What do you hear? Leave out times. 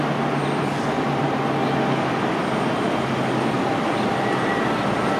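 Beech C-99 Airliner's twin turboprop engines at takeoff power during the takeoff roll.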